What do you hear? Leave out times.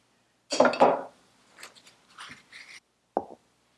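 Metal parts being handled as a Vespa PX flywheel is fitted onto the crankshaft taper.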